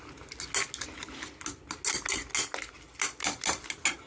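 A metal spoon beating raw eggs in a ceramic bowl: quick, irregular clinks of the spoon against the bowl, coming in short flurries.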